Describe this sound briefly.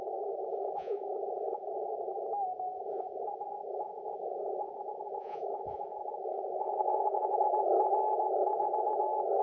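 ICOM IC-7300 HF transceiver in CW mode receiving 20-metre band noise through its narrow CW filter: a steady hiss squeezed into a narrow pitch band, with faint tones coming and going as the dial is tuned.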